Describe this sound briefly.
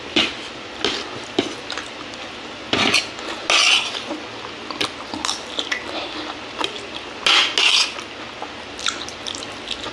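Metal spoon clinking and scraping against a plate in irregular short strokes while food is scooped up.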